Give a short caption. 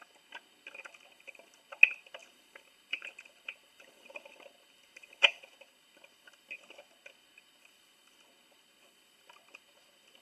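Plastic housing halves of a Black and Decker cordless drill being handled and pressed together by hand: scattered small clicks, taps and scrapes of hard plastic, with three sharper knocks spread through.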